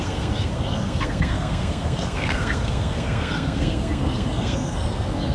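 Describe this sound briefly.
Outdoor ambience.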